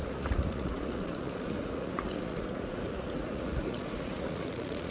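Spinning reel being cranked to wind in a hooked fish: light, quick ticking from the reel, denser and louder about four and a half seconds in, over a steady low rush.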